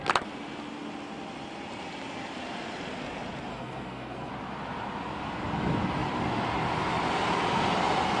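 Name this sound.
bus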